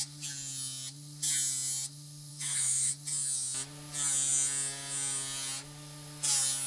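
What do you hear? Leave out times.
Bench grinder with a sewn cloth buffing wheel running with a steady motor hum, while steel pliers are pressed against the spinning buff to polish them, giving repeated short bursts of hissing. The hum sags briefly in pitch several times.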